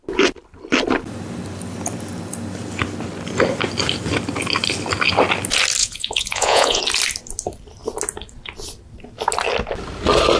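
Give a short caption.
Close-miked mukbang eating sounds.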